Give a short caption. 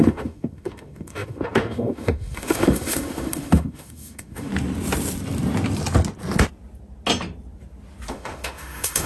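Kitchen handling sounds: silicone storage bags and containers knocked and set down.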